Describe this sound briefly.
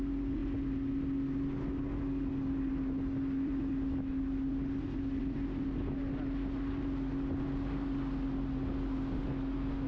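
Fishing boat's engine running steadily under way while trolling a lure for tuna.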